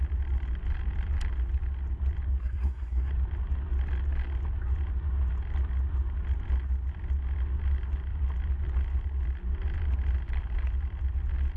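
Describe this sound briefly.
Steady rumble of wind buffeting a bike-mounted camera's microphone, mixed with the tyre rolling over a gravel and dirt path, with a few light clicks and rattles.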